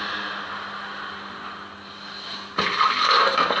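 Warm milk with garlic being poured into a plastic blender jar: a steady liquid pour that thins out gradually, then a louder, rougher splashing about three seconds in.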